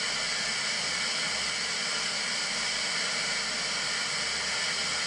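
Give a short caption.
1977 Kriesler 660/55 analogue television giving out a steady white-noise hiss of static from its speakers. The set has no signal because the analogue Channel 7 transmission has been switched off.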